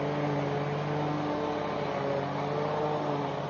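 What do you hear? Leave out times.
Lawn mower engine running steadily, its pitch shifting a little as the load changes.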